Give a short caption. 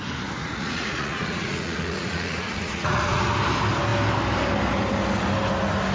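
Rain falling, with water dripping and pouring off an RV awning in many small ticks, heard across several short clips that cut abruptly from one to the next. Under the louder later clips lies a steady low hum.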